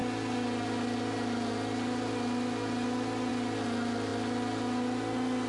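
John Deere 652M stand-on commercial mower's engine running steadily at a constant pitch.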